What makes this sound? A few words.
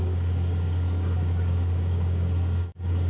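cat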